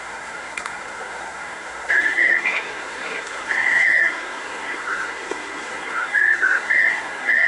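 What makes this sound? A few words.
whistling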